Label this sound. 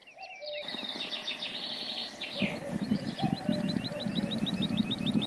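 cow chewing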